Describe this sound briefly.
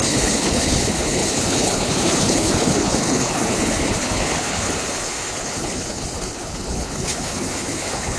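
Ocean surf.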